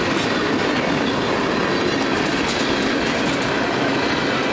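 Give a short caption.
Freight train of refrigerated boxcars rolling past: a steady, loud rumble of steel wheels on rail, with a few clicks as the wheels cross the rail joints.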